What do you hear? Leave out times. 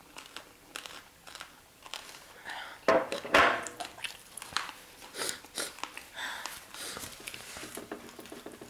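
Close-miked chewing of fried tilapia and its bones.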